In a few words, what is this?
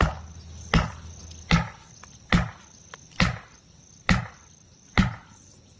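chopping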